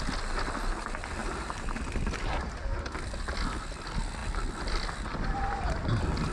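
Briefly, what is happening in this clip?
Mountain bike ridden fast down a dirt-and-rock trail, heard from a camera on the bike or rider: a steady rumble of wind on the microphone and tyres rolling over dirt and roots, with frequent knocks and rattles as the bike hits rocks and bumps.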